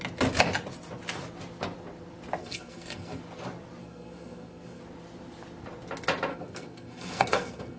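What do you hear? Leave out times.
Kitchen knife slicing a leek into rings on a plastic cutting board.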